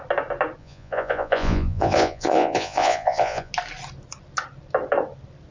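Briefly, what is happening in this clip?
Metal spoon scraping thick strained yogurt out of a plastic bowl and spreading it in a glass dish: a run of short, irregular scrapes and knocks, a few of them louder.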